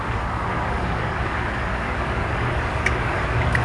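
Steady low outdoor background rumble, with two faint short clicks about three seconds in.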